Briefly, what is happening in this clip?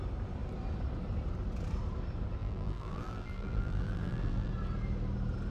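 Diesel engines of heavily loaded river barges running steadily.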